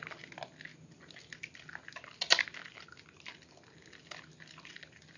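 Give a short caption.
A bar of Sehat red soap squeezed and rubbed between wet hands in a basin of soapy water: irregular wet squelching and crackling of lather.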